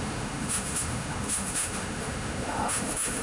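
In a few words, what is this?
grater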